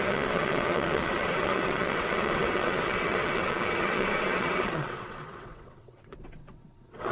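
Blender pureeing squash soup, motor running steadily for about five seconds, then winding down and starting up again near the end.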